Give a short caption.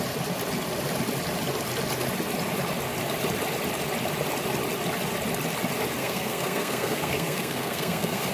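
Shallow river flowing over rocks and stones, a steady trickling and splashing of water.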